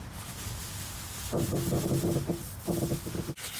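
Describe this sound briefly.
A cloth rag rubbing stain into a wooden tabletop, with a few light knocks.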